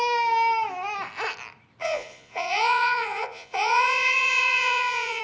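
Baby crying hard: long, high wails, three in a row, broken by short gasping breaths.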